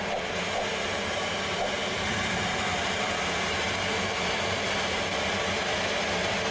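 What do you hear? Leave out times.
Airbus A320 flight simulator playing steady jet engine and airflow noise inside the cockpit, an even rushing sound that holds at one level without change.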